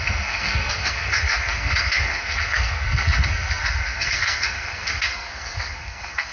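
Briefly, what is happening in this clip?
High Speed Train with Class 43 diesel power cars pulling away.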